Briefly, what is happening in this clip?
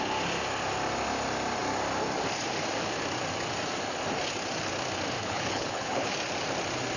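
Plasser & Theurer Unimat track tamping machine at work: its engine and hydraulics run while the vibrating tamping tines work into the ballast to pack it under the sleepers, a loud, steady mechanical din.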